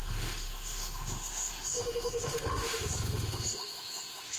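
Male lion growling low over its kill, a deep pulsing rumble that swells about two to three and a half seconds in, with small birds chirping faintly.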